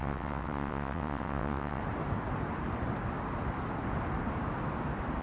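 Steady rumble of road traffic, an even noise with no separate events standing out.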